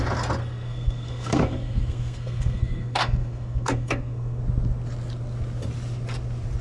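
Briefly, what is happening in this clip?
Battery-electric mower's drive motors whining, rising and falling in pitch as it is driven, with several sharp knocks in between.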